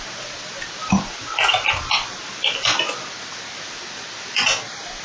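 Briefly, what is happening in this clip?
Soft clicks of computer keyboard keys being typed.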